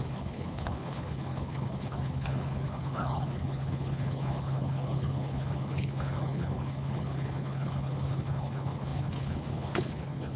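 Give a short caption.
Insects drone steadily at a high pitch over a low, steady hum.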